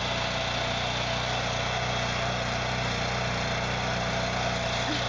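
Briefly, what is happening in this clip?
BCS 853 two-wheel walking tractor's engine running steadily under load as it drives a Berta rotary plow through the soil.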